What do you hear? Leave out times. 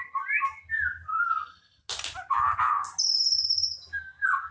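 White-rumped shama (a pied 'blorok' murai batu) singing in fast bursts: quick runs of sweeping notes and rattling trills, with high piping notes and short pauses between phrases.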